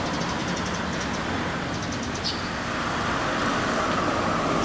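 Vehicle noise: a steady engine hum with road noise, and a passing vehicle growing louder over the last two seconds.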